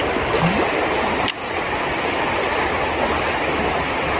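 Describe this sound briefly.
Steady rushing of a fast-flowing river current, with a few sharp clicks scattered through it.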